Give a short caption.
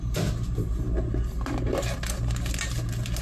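Hands opening a trading-card hobby box and handling its wrapped card packs: irregular crinkles, rustles and light taps, louder in several bursts. A steady low hum runs underneath.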